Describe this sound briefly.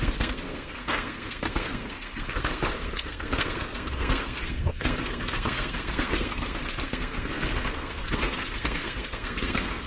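Focus SAM² electric mountain bike descending a fast dirt singletrack: steady low rumble of the tyres and wind buffeting the microphone, broken by frequent sharp knocks and rattles as the bike hits bumps.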